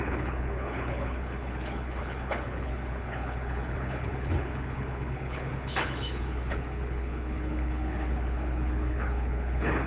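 Steady low drone of heavy machinery running at the quay, the truck's engine and the ship's crane, with a few sharp clanks and knocks, the loudest about six seconds in with a brief metallic ring.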